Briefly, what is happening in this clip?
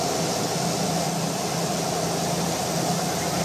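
Cabin noise of a single-engine propeller light aircraft on final approach: a steady engine and propeller drone with a low hum, over a loud rush of air.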